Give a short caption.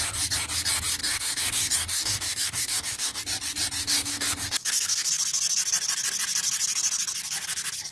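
Sandpaper wrapped around a block rubbed back and forth along a steel knife blade made from a bearing: a continuous scratchy sanding sound, with a couple of brief breaks, as the blade is polished.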